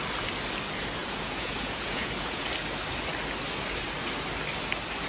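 Steady rushing of a nearby stream or waterfall, an even hiss with a few faint scattered ticks.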